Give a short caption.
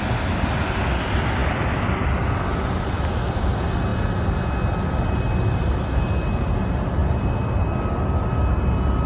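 Oceanex container ship's engines and machinery running as it comes in close past the wharf.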